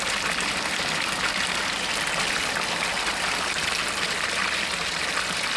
Fontaine place de la république
Sarreguemines
Place de la république